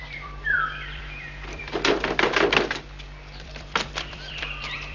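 Birds chirping in the background, with a quick run of footsteps knocking on wooden stairs about two seconds in and a single knock about a second later.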